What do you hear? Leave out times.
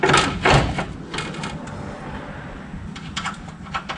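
A metal truck grille being handled and fitted into place.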